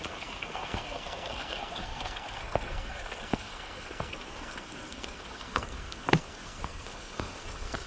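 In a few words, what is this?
running water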